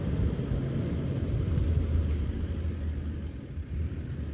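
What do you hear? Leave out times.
V8 Toyota LandCruiser engine running as the vehicle crawls up a steep track in first gear, low range, with the rear lockers engaged. It makes a low engine note that swells and eases through the climb.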